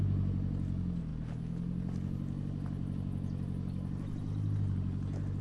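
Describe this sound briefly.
Four-wheel-drive ute engine running at low, steady revs while crawling up a steep, rutted dirt hill climb, with a few scattered knocks.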